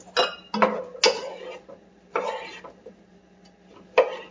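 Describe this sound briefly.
Wooden spatula stirring diced potatoes, onion and celery in a metal saucepan, knocking and scraping against the pot at irregular intervals.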